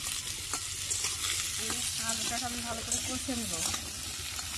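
Bata fish frying in hot oil in a pan, sizzling steadily, with sharp clicks of a spatula stirring and turning it.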